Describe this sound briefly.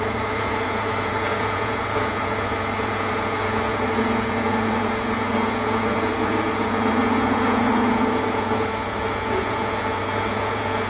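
A machine running with a steady hum of several held tones.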